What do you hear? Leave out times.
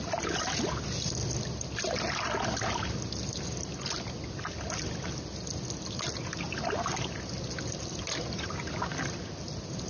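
Canoe being paddled on calm water.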